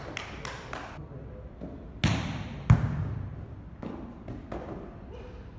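Volleyball practice sounds: a string of quick knocks from footsteps and the ball, with a single loud ball impact about two and a half seconds in.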